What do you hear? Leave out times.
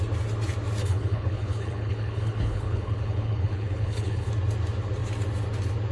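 A steady low mechanical hum.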